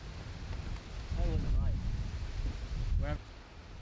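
Wind buffeting the microphone in a low rumble that swells about a second in and eases near the end, with two short vocal sounds over it.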